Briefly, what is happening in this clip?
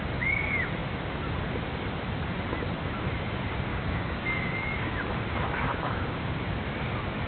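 Gulls calling now and then over a steady hiss.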